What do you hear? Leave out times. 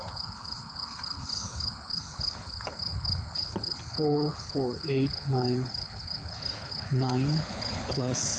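Crickets chirping in the grass: a steady run of evenly spaced high-pitched pulses.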